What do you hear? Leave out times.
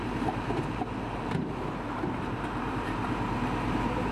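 A machine running steadily, like an engine idling, with a fine rapid low pulsing and a faint steady hum; faint voices are mixed in. The level steps down abruptly several times where the footage is cut.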